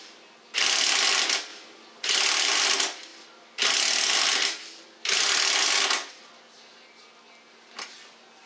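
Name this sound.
impact wrench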